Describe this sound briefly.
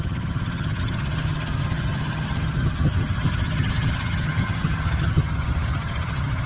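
Engine of a walk-behind tractor converted into a four-wheel-drive ride-on tractor, running under load while pulling a three-disc plough through dry soil.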